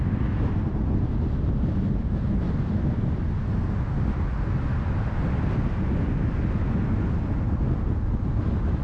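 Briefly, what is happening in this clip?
Car driving along: a steady low rumble of road and wind noise with a lighter hiss that swells gently now and then.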